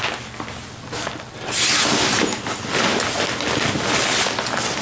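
Softbox fabric rustling and scraping against a soft fabric carrying bag as the collapsed softbox is slid in, with small irregular knocks. It starts about one and a half seconds in, after a quieter moment.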